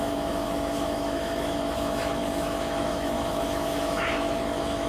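Steady electrical hum in a small room, with two faint brief rubs of a whiteboard duster on the board, about two and four seconds in.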